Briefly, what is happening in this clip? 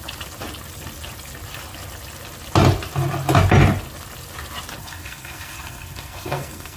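Chicken and pineapple in sauce simmering in a pot, a steady low bubbling sizzle with faint crackles. A few knocks stand out.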